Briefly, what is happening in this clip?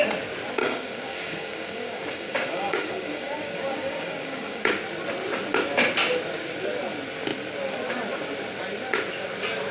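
Heavy knife chopping a large catfish into pieces on a wooden log chopping block.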